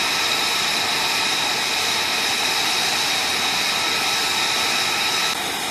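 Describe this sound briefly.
F-35B Lightning II's Pratt & Whitney F135 jet engine running on the ground: a steady high whine with several held tones over a rushing roar. The mix of tones changes abruptly a few times.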